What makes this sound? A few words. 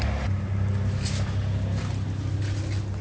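motor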